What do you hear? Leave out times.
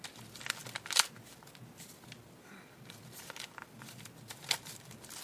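Sheets of paper being handled and shifted, rustling and crinkling, with scattered sharp ticks and taps.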